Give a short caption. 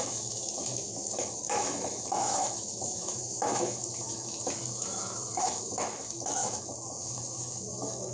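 Eggs and onions frying in oil in a nonstick kadai, with a steady hiss. A metal spoon scrapes and taps irregularly against the pan as the eggs are broken up and stirred.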